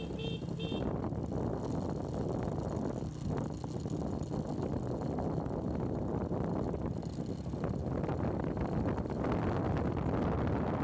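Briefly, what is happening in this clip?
Motorbike riding: steady rumble of wind buffeting the microphone over the bike's engine.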